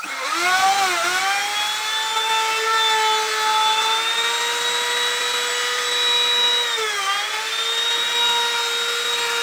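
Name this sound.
router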